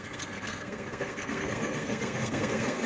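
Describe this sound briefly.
Nissan Cabstar 45.13 light truck driving and pushing snow with a front plow blade.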